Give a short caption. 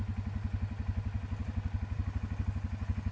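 ATV engine idling with a steady, rapid low putter.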